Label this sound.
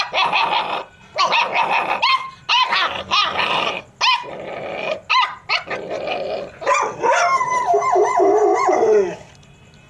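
dog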